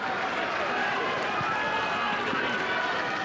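Footballers' voices on the pitch during a goal celebration: overlapping shouting and talk, with two quick sharp smacks just after the start.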